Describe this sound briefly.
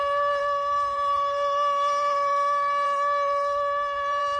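Electromechanical outdoor warning siren, which the uploader takes for a Federal Signal Model 2, sounding the Alert signal: one loud, steady tone held without rising or falling.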